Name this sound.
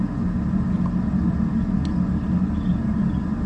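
background noise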